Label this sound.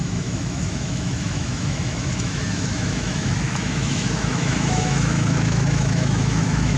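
vehicle engine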